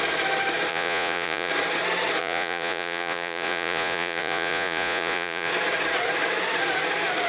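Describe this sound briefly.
Sage (Breville) Smart Grinder Pro's conical-burr grinder grinding coffee beans fine for an espresso shot into a portafilter.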